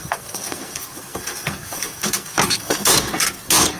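Gurney being loaded into the back of an ambulance: scattered light clicks and knocks, then two loud clunks about three seconds and three and a half seconds in.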